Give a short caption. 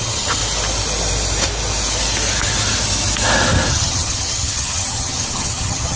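Several 2-gram smoke balls hissing steadily as they pour out coloured smoke.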